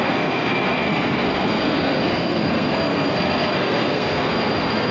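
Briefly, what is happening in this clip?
Metro train running along the platform: a loud, steady rumble of wheels on rail with a high, steady wheel squeal.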